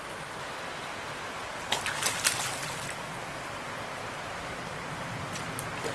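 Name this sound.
river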